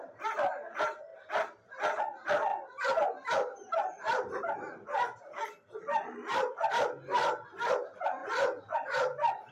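Dogs in shelter kennels barking without a break, about two or three barks a second, with yips mixed in.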